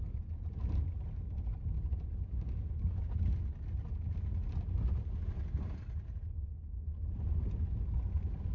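Cabin road noise from a 1997 Dodge Roadtrek campervan driving on a gravel road: a steady low rumble with scattered small clicks.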